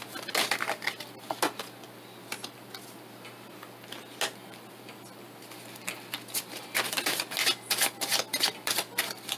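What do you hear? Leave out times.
A deck of tarot cards being shuffled by hand: runs of quick clicks and taps as the cards drop and knock together.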